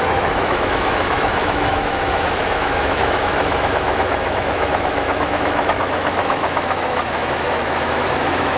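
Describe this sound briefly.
Heavy diesel earthmoving machinery running steadily.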